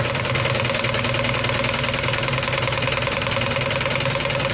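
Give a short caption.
Wilesco D145 toy steam engine and its belt-driven workshop models.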